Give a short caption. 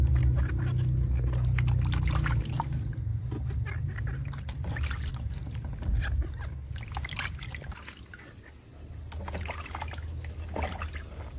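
Vegetables being washed by hand in a metal basin of water.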